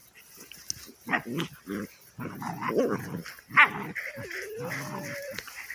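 A Borador puppy and its Labrador mother play-fighting, making short play growls and whines, with one drawn-out whine a little past the middle.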